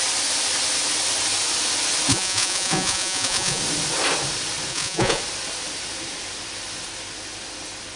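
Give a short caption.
Boiling water poured from a kettle into a hot frying pan of seared liver and onions.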